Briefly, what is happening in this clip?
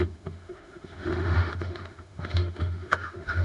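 Camera handling noise: irregular knocks, bumps and scraping rubs close to the microphone as the camera is moved and reached for.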